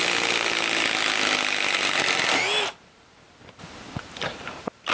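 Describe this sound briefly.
Three runs of cordless 12-volt impact drivers (a DeWalt 12V brushless, a Milwaukee M12 and a Skil PWRCore 12) hammering a long screw into end-grain wood. Each gives a steady impacting rattle under load.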